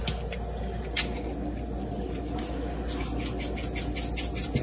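Hand-twisted pepper mill grinding black pepper: faint, rapid rasping clicks that start about halfway through, after a couple of sharp handling clicks near the start.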